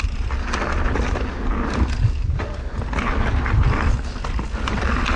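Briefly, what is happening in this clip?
Mountain bike ridden fast over a dirt trail: tyres on loose dirt and the bike clattering and rattling over bumps, with a steady low rumble of wind on the handlebar-mounted microphone.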